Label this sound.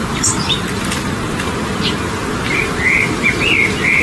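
sparrow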